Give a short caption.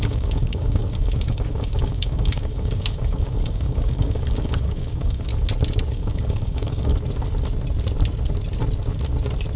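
Wood fire burning: a steady low rumble of flames with frequent sharp crackles and pops from the burning wood.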